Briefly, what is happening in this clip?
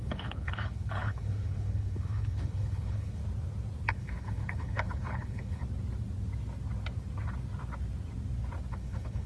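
Light metallic clicks and taps of engine parts being handled by hand over a steady low hum.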